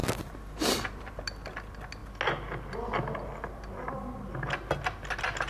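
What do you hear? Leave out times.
Overdrive clutch drum of an A8LF2 eight-speed automatic transmission being turned back and forth as it is lowered into the transmission case, its clutch plates clicking against the splines as they seat.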